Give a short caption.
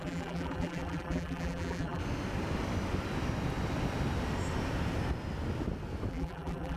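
Wind rush on the microphone and road noise from a vehicle moving steadily along an asphalt road, with a faint whine that rises and falls in pitch a few times.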